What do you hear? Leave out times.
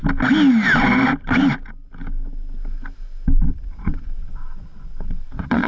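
Power drill motor heard from a camera mounted on the drill body. It whirs in short trigger blips that rise and fall in pitch.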